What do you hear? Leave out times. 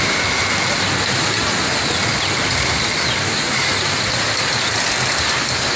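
Wind rustling steadily through a bamboo grove.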